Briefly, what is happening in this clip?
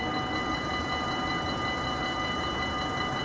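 Level-crossing warning bells ringing on and on while the barriers are down, heard as a steady ringing of several pitches over a continuous rumble.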